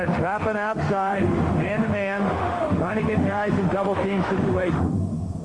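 A television play-by-play commentator talking over the steady noise of an arena crowd at a basketball game. The voice breaks off briefly about four and a half seconds in.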